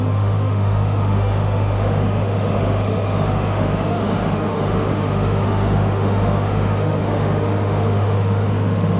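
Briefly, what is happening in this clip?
Eicher 5660 tractor's diesel engine pulling hard under heavy load, hauling a fully loaded sugarcane trailer through deep mud.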